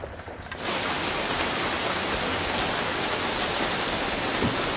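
Heavy rain that starts abruptly about a second in and falls steadily, with one sharp knock just before the end.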